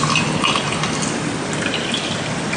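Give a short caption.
Boiling water poured from a stainless-steel kettle into a ceramic mug: a faint, steady trickle with a few small drip-like ticks.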